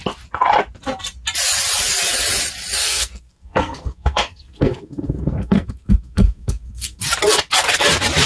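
Aerosol olive oil cooking spray hissing steadily into a metal cake pan for about two seconds, with light handling knocks before and after. Near the end, the paper wrapper is peeled and torn off a cardboard tube of refrigerated cinnamon roll dough.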